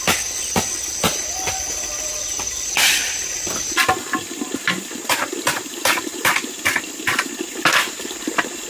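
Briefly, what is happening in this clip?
Machete blade chopping and splitting bamboo.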